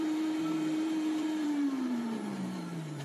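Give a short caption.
Miniature toy mixer grinder's small electric motor running steadily with a high whine while blending watermelon juice.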